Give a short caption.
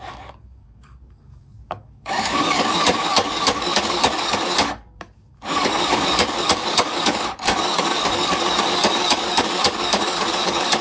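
Small electric mini sewing machine running as fabric is stitched through it, in two long runs with a brief stop between.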